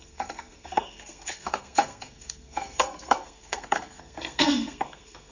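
Hands kneading soft flour dough in a stainless steel bowl: irregular soft slaps, presses and taps of dough and knuckles against the bowl, about one or two a second. A brief falling squeak comes about three-quarters of the way through.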